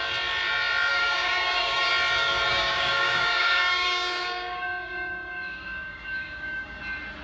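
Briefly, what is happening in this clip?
A diesel locomotive's multi-note air horn sounding three blasts as a Metrolink train approaches.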